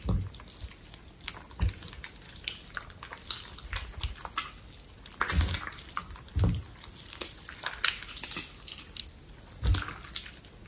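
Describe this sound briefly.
Thick slime kneaded and stretched by hand in a glass bowl.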